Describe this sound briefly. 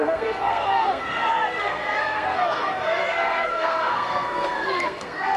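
Football crowd shouting and cheering, many voices overlapping throughout.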